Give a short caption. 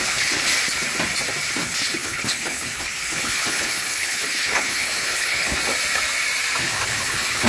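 Pneumatic pick-and-place machine for die-cut tape running, with a steady high hiss and irregular mechanical clicks and knocks as its actuators and slides move.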